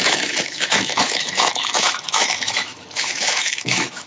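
Plastic packaging crinkling and rustling as hands pull a bubble-wrapped parcel out of a thin black plastic mailer bag, an uneven run of crackles and rustles.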